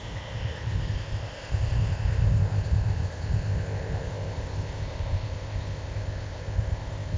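Wind buffeting the microphone: an uneven low rumble, strongest about one and a half to two seconds in.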